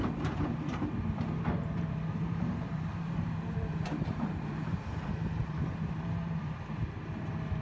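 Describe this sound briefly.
Heavy diesel engines of a tipper truck and excavator running steadily while the trailer's hydraulic hoist raises the bed and rock and soil slide out of the tailgate.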